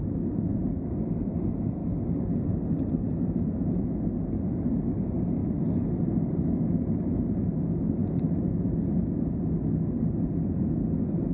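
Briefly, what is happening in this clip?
Jet airliner's engines and airflow heard inside the passenger cabin during the takeoff and initial climb: a steady, low, even noise.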